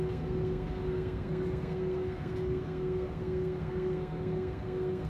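Airbus A320 cabin noise while taxiing: a steady engine and airframe rumble, with a humming tone that pulses about twice a second.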